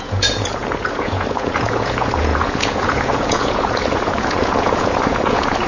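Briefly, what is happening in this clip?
Kimchi stew boiling hard in a stainless-steel pan, a dense crackle of bursting bubbles.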